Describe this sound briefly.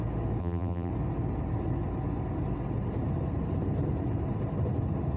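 Steady road and engine noise of a vehicle driving at speed on a highway, heard from inside.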